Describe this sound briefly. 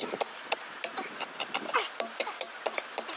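Long-handled metal shovel digging into dry, stony soil: a quick, irregular series of sharp clicks and knocks as the blade strikes the ground.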